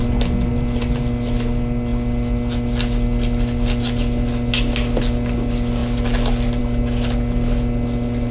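Cabin of a Hakodate 3000-series tram standing still: a steady electrical hum of several fixed tones from the onboard equipment, with scattered faint clicks and rustles. The running rumble dies away in the first second as the tram comes to a stop.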